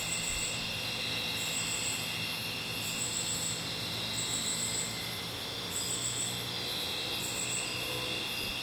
Costa Rica 1 Insects
ambiance, costa-rica, field-recording, insects, summer